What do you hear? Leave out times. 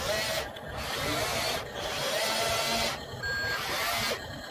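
Small electric motors and gearing of radio-controlled construction models whirring, the pitch rising and falling again and again as the throttle changes.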